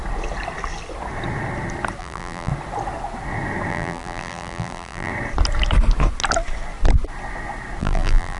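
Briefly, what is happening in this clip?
Muffled underwater sound from a camera held just below the surface: a steady wash of water with gurgling.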